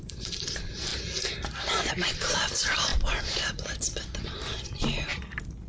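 Latex surgical gloves being stretched, snapped and rubbed close to the microphone: a string of sharp crackles and snaps, busiest in the middle.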